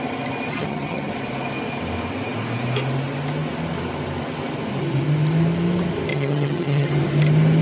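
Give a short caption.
Steady workshop machinery noise with a few sharp metal clinks as a tool holder is clamped into a lathe's four-way toolpost and tightened with a T-wrench.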